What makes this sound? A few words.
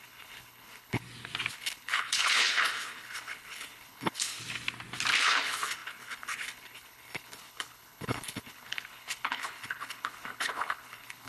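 page turning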